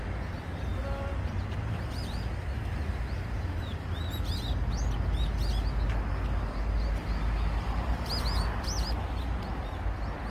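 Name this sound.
bird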